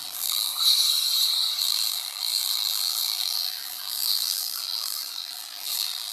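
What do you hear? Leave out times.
Bosch 140-bar pressure washer running at its maximum pressure setting.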